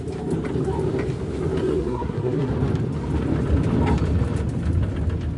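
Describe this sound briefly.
Škoda 15T ForCity tram running along the track, heard from inside the driver's cab.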